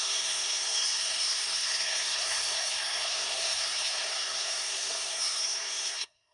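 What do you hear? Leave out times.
Cordless drill spinning a wire wheel brush against a cast-alloy motorcycle wheel's tyre-bead seat, scouring off the rough corrosion that was letting air leak past the bead.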